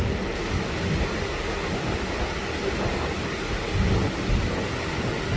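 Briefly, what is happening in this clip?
Wind buffeting a phone microphone in low gusts over a steady rumbling hiss.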